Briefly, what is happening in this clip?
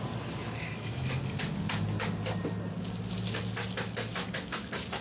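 Plastic toys knocking and clicking on a wooden board: scattered sharp taps.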